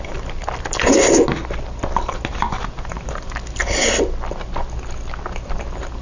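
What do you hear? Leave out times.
Close-miked eating sounds.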